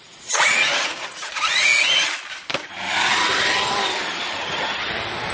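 Traxxas Summit RC monster truck pulling away and driving. Its electric motor whines and rises in pitch about one and a half seconds in. The knobby tyres make a steady rolling noise on the concrete.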